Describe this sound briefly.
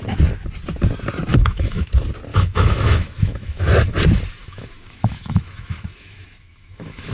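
Pleated cabin air filter being slid out of its plastic housing by hand, giving irregular scraping and rustling.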